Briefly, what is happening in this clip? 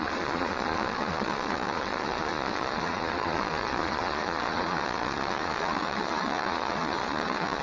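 Water rushing steadily through gaps in a wooden canal lock gate and splashing down into the lock chamber.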